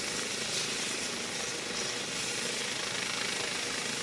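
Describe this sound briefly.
Medical helicopter's rotor and engine running steadily, a constant broad rush with a low steady hum beneath.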